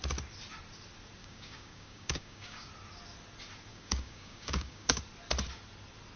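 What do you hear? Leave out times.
Typing on a computer keyboard: irregular keystroke clicks, some in quick runs and others after short gaps.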